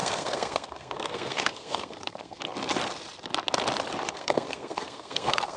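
Plastic polyfilm cover of a low hoop tunnel rustling and crackling as gloved hands pull it back and bunch it up, with many small crinkling clicks.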